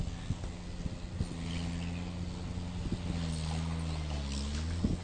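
Engine of a grounds tractor or mower running steadily, its pitch dipping and rising again about three and a half seconds in. Near the end, one sharp crack of a golf club striking the ball off the tee.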